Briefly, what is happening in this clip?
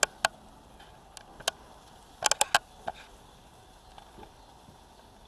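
Scattered sharp clicks and clacks of metal tongs against the grill grates and a ceramic bowl as grilled chicken pieces are lifted off a gas grill. They come in small clusters over a steady low hiss.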